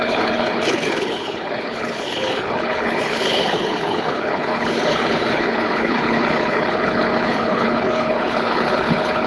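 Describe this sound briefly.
Wood lathe running steadily while a hand-held chisel cuts a spinning wooden cot leg: a constant machine hum under the scraping of the tool on the wood.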